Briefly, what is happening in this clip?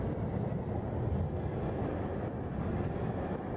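A fast freight train passing close through a station.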